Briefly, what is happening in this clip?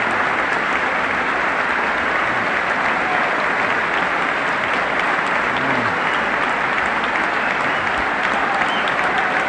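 A large audience applauding steadily and loudly.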